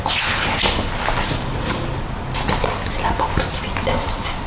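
A magazine page turned over, a papery swish ending in a crisp snap about a second in, followed by soft whispering and light rustling of the paper.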